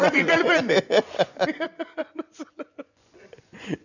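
A man laughing heartily in short, rhythmic bursts that fade out over about three seconds.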